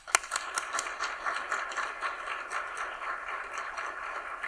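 Audience applauding: many hands clapping at once, steady throughout.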